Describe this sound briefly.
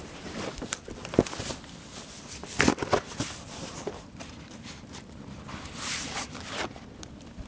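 Cardboard and paper fire burning in a metal drum, crackling and popping irregularly with a hiss of flame underneath.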